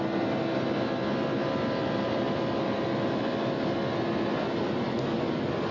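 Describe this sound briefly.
Lamborghini Huracán's V10 engine holding a steady drone in seventh gear at over 300 km/h, heard from inside the cabin under an even rush of wind and road noise.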